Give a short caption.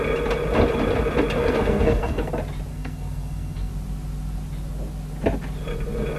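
AEG 8000 Series Lavamat front-loading washing machine tumbling a small load.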